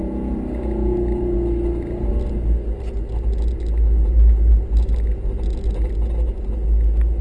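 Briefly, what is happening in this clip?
A 4x4 driving over soft sand dunes, heard from inside the cabin: a steady low rumble of engine and tyres, with scattered knocks and rattles from the body.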